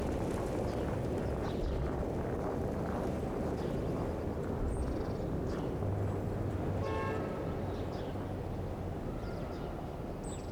Berlin: Vermessungspunkt Friedel- / Pflügerstraße - Klangvermessung Kreuzkölln ::: 03.02.2012 ::: 10:50
Berlin, Germany, 3 February, 10:50